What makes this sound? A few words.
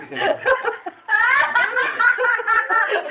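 laughter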